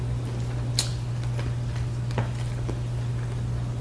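A few faint clicks and taps of a plastic spoon in a plastic cup, the sharpest about a second in, over a steady low hum.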